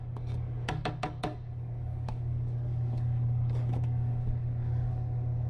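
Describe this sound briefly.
A spatula scraping and tapping a plastic measuring pitcher as thick mayonnaise is emptied into a blender jar.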